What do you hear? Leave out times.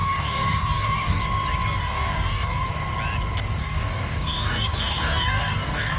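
Jet aircraft engines running.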